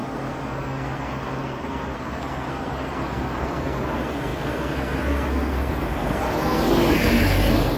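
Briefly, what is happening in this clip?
Road traffic: vehicle engines running steadily, with four vehicles passing.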